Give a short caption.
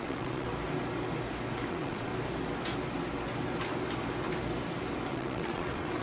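Bean sprouts sizzling in a hot skillet, a steady frying noise with a few short sharp crackles scattered through it.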